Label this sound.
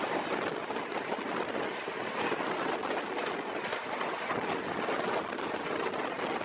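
train horn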